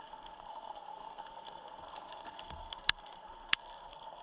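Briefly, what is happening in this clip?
Underwater sound of hands digging in the sandy seabed to catch a crab: a steady hum of several tones.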